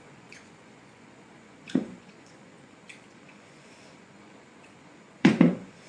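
Handling of tableware during a meal: small clicks and squishes of rice being worked by hand and spoon on a steel plate, a sharp knock about one and a half seconds in, and a louder double knock near the end as the serving bowl is set back down on the table.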